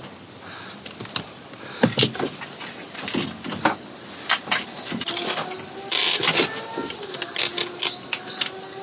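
Scattered light clicks and knocks of plastic glazing packers and the glass unit being handled at a uPVC window frame, with a louder clatter about six seconds in.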